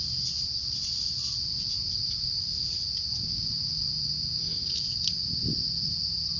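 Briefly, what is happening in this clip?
Steady high-pitched drone of insects, with a low rumble beneath. A few small handling clicks and taps come through.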